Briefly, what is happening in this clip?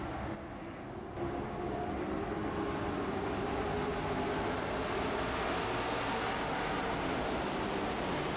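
A pack of dirt-track racing pickup trucks running hard past the stands, several engines blending into one loud, continuous noise.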